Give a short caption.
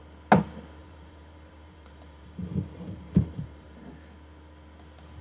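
Computer mouse clicking, with a few duller knocks between the clicks.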